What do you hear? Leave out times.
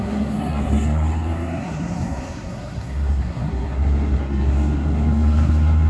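Diesel semi-truck engines pulling through the gears and passing by. The loudest is a Peterbilt 389 tractor-trailer.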